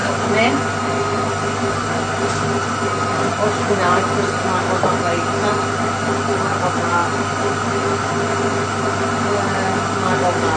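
Electric food processor running steadily with its blade mixing Madeira cake batter, with a few light clinks over it.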